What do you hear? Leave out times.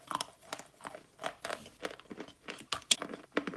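Close-miked crunching and crackling as a person bites and chews a dry, crumbly block of chalk coated in orange chalk powder.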